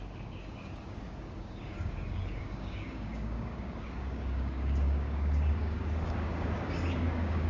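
A vehicle passing on a nearby road: its low rumble swells about halfway through and fades near the end. Birds chirp faintly over it.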